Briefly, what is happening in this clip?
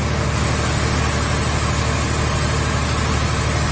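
Car-body baler's hydraulic power unit running with a steady engine hum.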